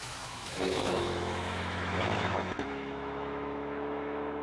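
Chevrolet Corvette E-Ray's V8 running hard as the car drives round the track, with a steady engine note and tyre and wind noise. It cuts off suddenly about three seconds in, and a steady hum of a few held tones follows.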